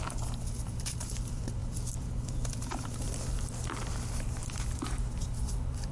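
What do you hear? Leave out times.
Hands crumbling and rubbing dry, chalky reformed blocks of grit and powder: gritty crunching with loose grains pattering down and scattered sharp snaps as pieces break. A steady low hum runs underneath.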